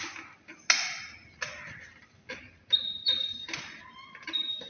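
Sharp metallic clicks and knocks from an oxygen cylinder and its connector being handled and seated in place, about seven separate strokes. A couple of them, a little past halfway and near the end, leave a short high metallic ring.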